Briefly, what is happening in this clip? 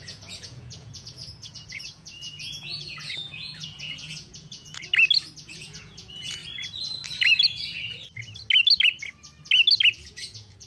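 Ashy tailorbird (prenjak) singing.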